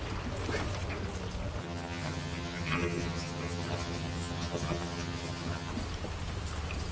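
Steady rain falling on the yard and porch, with scattered drips and taps of drops.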